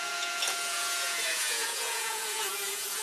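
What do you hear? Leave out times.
Nail gun firing nails into a pine frame.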